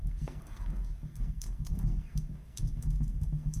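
Computer keyboard typing: irregular keystrokes as a word is deleted in a text editor, over a low steady hum.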